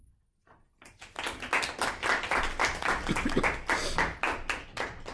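A small group of people clapping. It starts about a second in after a brief hush and tails off near the end.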